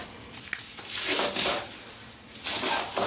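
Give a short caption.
Chef's knife cutting through kale leaves on a cutting board: crunching cuts in three short spells.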